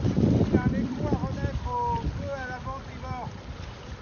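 Small outboard motor running on a dinghy lashed alongside a wooden yawl, towing it through the water: an uneven low rumble, strongest in the first second.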